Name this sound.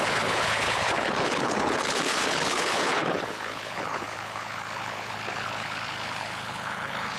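aircraft engine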